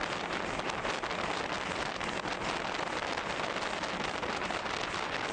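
Ivatt steam locomotive running at speed, a steady rush of running noise with heavy wind buffeting the microphone.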